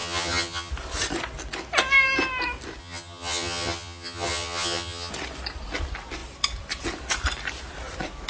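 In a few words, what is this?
cat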